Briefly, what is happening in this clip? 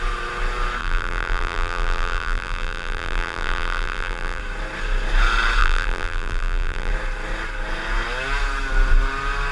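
Motor scooter engine running hard, its pitch rising and falling repeatedly as the throttle is opened and closed, over heavy wind noise.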